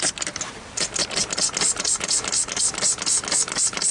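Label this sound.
spray bottle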